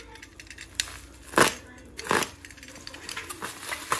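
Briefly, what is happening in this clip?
Plastic bubble wrap around a small package crinkling and crackling as it is gripped and turned, with a few sharp clicks.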